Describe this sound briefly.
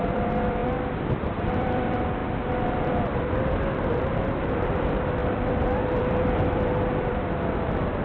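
Electric motors and propellers of an FPV drone whining at two steady pitches that shift slightly now and then with throttle, over a constant rush of wind noise.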